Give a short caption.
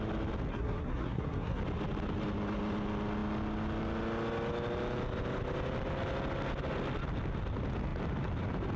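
Formel Easter single-seater race car's engine running hard, heard from the cockpit under heavy wind buffeting on the microphone.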